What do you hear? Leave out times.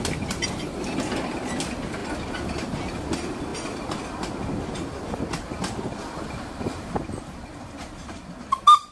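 Narrow-gauge steam train, the 1917 Kerr Stuart locomotive Stanhope and its coaches, running past close by: a steady rumble with clicks of wheels over rail joints.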